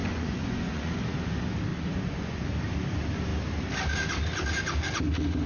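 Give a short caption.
Suzuki GSX-R150's single-cylinder engine, fitted with a CLD Racing Monster Race aftermarket exhaust with a short 20 cm silencer, being started.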